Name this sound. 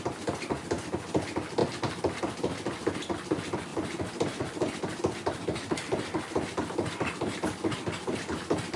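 footsteps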